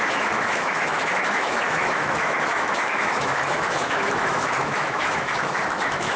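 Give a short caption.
Audience applauding after a wind band performance.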